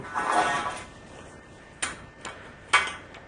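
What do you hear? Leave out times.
A length of 3/4-inch copper pipe, its cut-off stub and a tubing cutter clinking on a concrete floor.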